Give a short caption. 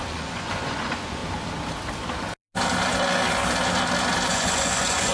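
A motor vehicle engine idling with a steady low hum.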